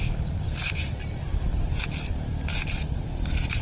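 Kitchen knife slicing through a red onion against a board: a crisp cut about once a second, some in quick pairs, over a steady low background rumble.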